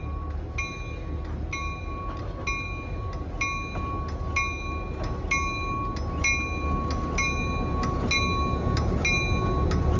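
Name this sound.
locomotive bell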